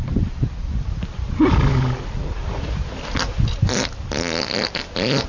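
A horse grunting and groaning as it rolls on its back in sand: several short, deep calls, the strongest cluster about three and a half to five seconds in.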